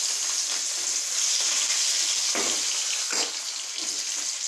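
Battered cauliflower pieces deep-frying in hot oil in a small kadai, a steady sizzle, while a perforated metal skimmer stirs them, knocking against the pan a couple of times about two and a half to three and a half seconds in.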